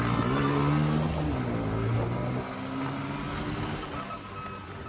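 Motor vehicle engine revving up sharply, holding for about a second and a half, then dropping back and running on more steadily.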